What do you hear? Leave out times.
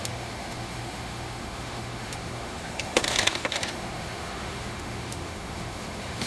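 Metal tongs clinking against a drum smoker's steel cooking grate as ribs are set down.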